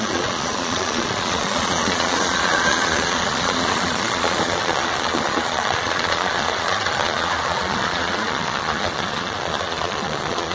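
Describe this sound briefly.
Tri-ang Hornby OO-gauge model trains running on the track.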